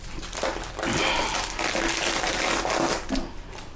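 Clear plastic wrapping around a rolled diamond-painting canvas crinkling and crackling in irregular bursts as it is handled and opened by hand.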